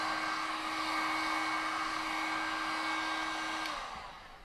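Electric heat gun blowing, its fan running steadily with a constant whine, then switched off about four seconds in and winding down.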